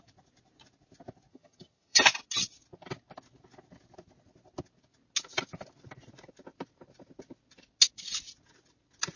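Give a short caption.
Screwdriver and plastic handling sounds as the plastic front bumper of a Xiaomi robot vacuum is unscrewed and pried off: irregular clicks and knocks.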